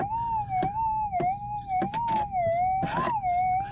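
Metal detector's threshold tone, a steady hum that wavers gently up and down in pitch and rises briefly about three seconds in, with a few sharp clicks scattered through it.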